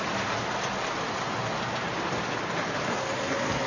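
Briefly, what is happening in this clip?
Toy trains running on metal track: a steady rattling rumble of wheels and motors as a steam locomotive with stock cars and a caboose passes close by.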